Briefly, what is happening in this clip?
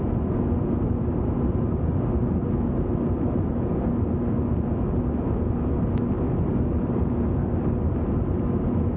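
Personal watercraft engine running steadily at speed: a constant drone with no change in throttle, over the rush of spray and wind.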